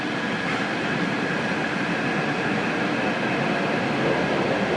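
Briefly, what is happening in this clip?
Taipei Metro train pulling out of the station and accelerating into the tunnel.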